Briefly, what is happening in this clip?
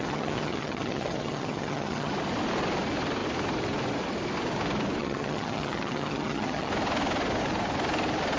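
CH-53E Super Stallion heavy-lift helicopter hovering with a slung cargo load: loud, steady rotor wash and turbine noise with a faint high whine.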